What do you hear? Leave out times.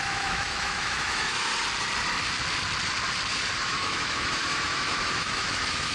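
Racing kart's single-cylinder Honda GX270 four-stroke engine running at high revs, its pitch climbing slowly along the straights.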